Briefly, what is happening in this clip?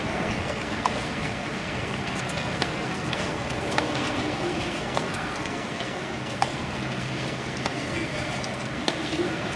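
Spectators' voices chattering in the stands of a tennis stadium, with faint sharp ticks of the ball being struck on court.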